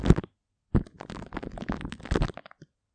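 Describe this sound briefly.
Sticky crackling of glue stick on a microphone, heard close up. It comes in three bursts separated by short silences.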